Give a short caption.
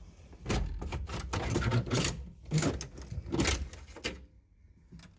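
Irregular plastic clicks, knocks and rustling as hands work behind a car's dashboard, reaching in to unplug the wiring connectors on the climate control.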